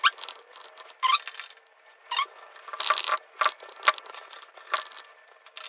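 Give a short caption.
Stainless steel wire scrubber being rubbed hard against a soldering iron's metal tip and barrel, in quick irregular scratchy strokes, scrubbing off the blackened corrosion loosened by a chemical soak.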